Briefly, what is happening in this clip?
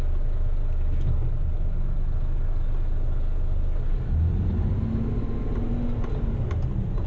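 Front-lift garbage truck's diesel engine running, heard from inside the cab.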